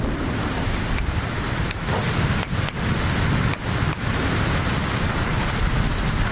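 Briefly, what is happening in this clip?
Steady rain falling, an even hiss with scattered sharp ticks and taps.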